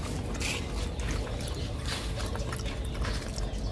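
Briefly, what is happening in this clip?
Dogs lapping water and eating, with small wet clicks over a steady low background.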